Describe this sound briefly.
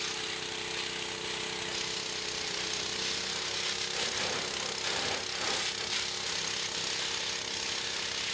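Pressure washer running steadily, its spray hissing against the mud truck's tires and frame, the hiss changing as the spray moves from spot to spot.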